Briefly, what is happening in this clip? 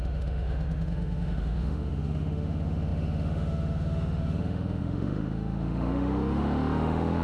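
Cruiser motorcycle engine heard from on board while riding.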